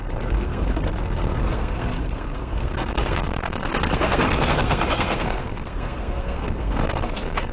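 Car driving on an unpaved gravel road, heard from inside: a steady low rumble with dense, rapid crackling of gravel under the tyres, thickest about two and a half to four and a half seconds in.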